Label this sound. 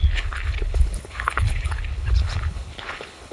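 footsteps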